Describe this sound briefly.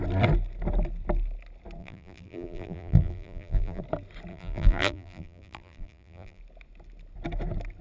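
Windsurfing heard from a camera on the rig: wind rumbling on the microphone, with irregular knocks and splashes as the board runs through the chop.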